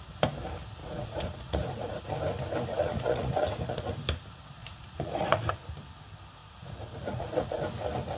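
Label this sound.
stirring pot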